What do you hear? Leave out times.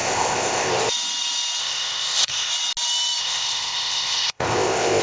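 Paint spray gun hissing steadily as it sprays black paint onto walnut panels.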